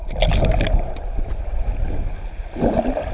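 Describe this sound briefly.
Pool water gurgling and sloshing around a submerged action camera, muffled as heard underwater, with bubbling and the rush of swimmers' strokes swelling and fading.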